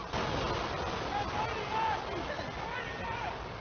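Loud, steady noise of a school gymnasium shaking in an earthquake, with scattered shouts and cries from the people inside. The noise cuts off suddenly near the end.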